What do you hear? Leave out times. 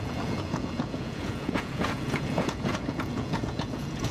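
Freight train of container wagons rolling past at close range: a continuous rumble with rapid clickety-clack of wheels over rail joints.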